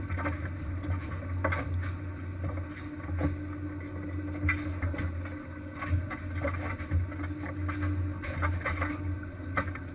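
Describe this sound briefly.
Steady low drone of a fishing vessel's engine.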